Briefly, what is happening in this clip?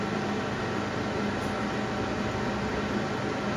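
Small electric fan inside a foam-cooler ice air conditioner, running steadily and blowing air out through the hole in the cooler: an even whir with a faint steady hum.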